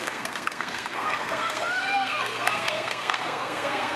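Voices shouting and calling at an ice hockey game, with scattered sharp clicks of sticks and puck on the ice.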